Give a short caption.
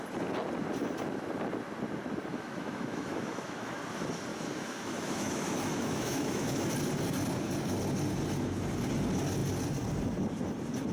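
Tram running along its rails, with a steady rumble and rattle of wheels and car body.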